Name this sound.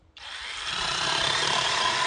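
chainsaw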